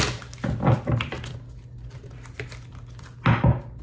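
A deck of tarot cards being shuffled by hand. There is a burst of card noise at the start, a few softer rustles, a lull, then another sharp riffle about three and a half seconds in.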